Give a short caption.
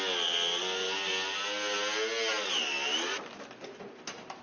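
Ryobi angle grinder cutting through the plastic cabinet of a projection TV, its motor whine wavering and dipping in pitch as it bites into the soft, melting plastic.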